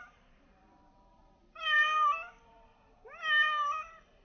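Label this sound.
cat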